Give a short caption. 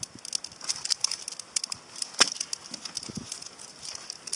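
Wood campfire crackling.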